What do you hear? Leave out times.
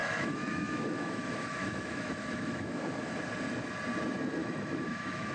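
Altec bucket truck's hydraulics whining steadily over the running truck engine as the boom is lowered and stowed.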